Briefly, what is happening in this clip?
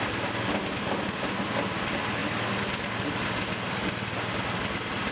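Small single-cylinder petrol engine running steadily at speed, driving a foam and fabric shredding machine that is chopping foam into crumbs.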